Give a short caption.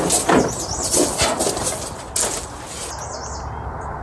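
A few short knocks and clatters as the steel infeed hopper of a Woodland Mills WC68 wood chipper is handled by hand, over faint background noise.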